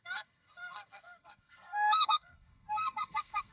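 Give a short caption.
Geese honking in a loose chorus of short, high, nasal honks.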